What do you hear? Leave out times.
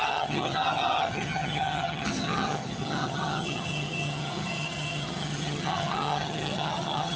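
A group of men shouting protest slogans together.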